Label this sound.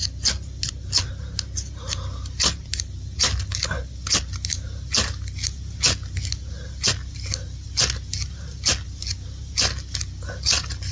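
fire steel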